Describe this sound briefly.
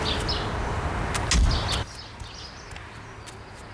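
Red Audi A4 saloon rolling up and slowing to a stop.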